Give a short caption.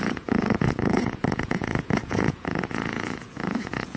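A cat purring close to the microphone, the rapid pulsing purr surging and easing with each breath.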